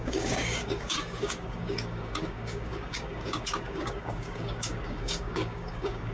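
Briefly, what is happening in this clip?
A person slurping and eating cold buckwheat noodles (naengmyeon) from a stainless steel bowl. Several noisy slurps are heard, with many small clicks of metal chopsticks against the bowl, over a steady low hum.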